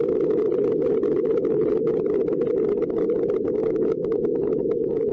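A loud, steady low rumble with continual crackling over it, like a roar of engines or wind.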